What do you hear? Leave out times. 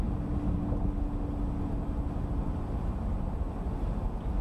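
Steady road and engine rumble heard inside a car cruising on a freeway, recorded by its dashcam.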